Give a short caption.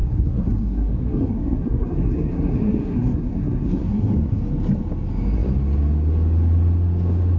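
Car driving on a town road, heard from inside the cabin: a steady low rumble of engine and tyres.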